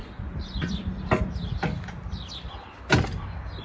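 Metal knocks and clanks as a front bumper crossmember is offered up to a car's front end: a few light knocks, then one louder clank about three seconds in.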